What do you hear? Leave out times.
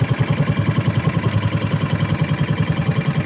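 Small outrigger fishing boat's engine running steadily with a rapid, even putter.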